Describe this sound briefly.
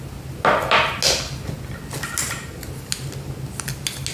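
Irregular sharp clicks and light taps of small plastic cosmetic containers being handled: a nail polish bottle and a pair of lip balm tubes.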